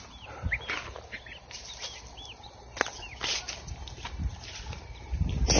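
Young poultry peeping softly, a series of short rising-and-falling chirps over the first few seconds, with two sharp clicks and footsteps on dry ground.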